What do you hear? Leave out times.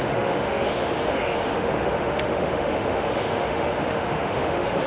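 Freight train wagons rolling away along the track, a steady rumble of wheels on rails.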